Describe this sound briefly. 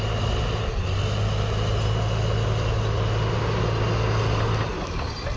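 Heavy diesel engine of a tracked earthmoving machine running hard.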